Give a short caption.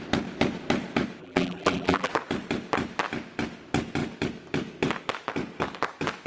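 Dominator 'Breaking News' 49-shot fireworks cake firing multi-color crossettes.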